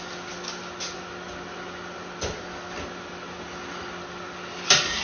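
A steady low hum, with a few faint clicks, a soft knock a little under two and a half seconds in and a louder knock about four and a half seconds in.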